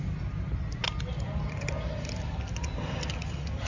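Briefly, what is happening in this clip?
Scattered sharp crunches and crackles of a long-tailed macaque biting and handling a block of dry, uncooked instant noodles, over a steady low rumble.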